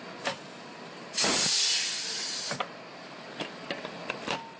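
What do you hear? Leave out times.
Pneumatic brake-shoe riveting machine cycling on compressed air.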